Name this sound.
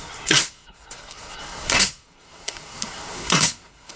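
nail gun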